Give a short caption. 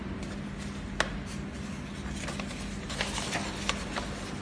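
Sheets of paper rustling and a cardboard box being handled.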